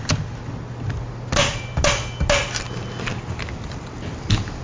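Click-type inch-pound torque wrench on a half-inch socket: three sharp clicks about half a second apart, about one and a half seconds in, as the optic mount's nut reaches the set 65 inch-pounds, with a few faint ticks of tool handling.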